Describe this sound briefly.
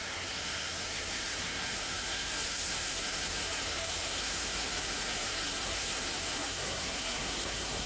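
A freight train of tank wagons hauled by Class 69 diesel locomotives passing close by, with the diesel engine running and the wagon wheels rolling over the rails. It grows louder to a peak as the train passes.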